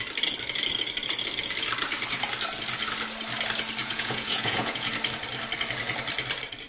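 Electric hand mixer running, its beaters whisking raw eggs in a stainless steel pot with a steady motor whine; it switches off shortly before the end.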